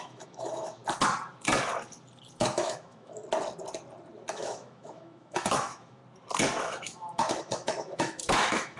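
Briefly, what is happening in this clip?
Tech Deck fingerboard clacking on a cardboard ramp and a wooden tabletop.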